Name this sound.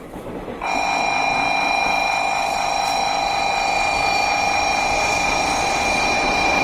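warning buzzer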